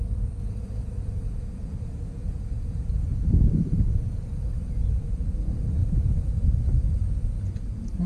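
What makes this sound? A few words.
wind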